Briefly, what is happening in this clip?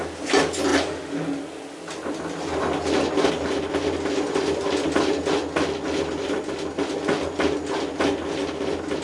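Elevator machinery humming steadily while the car travels.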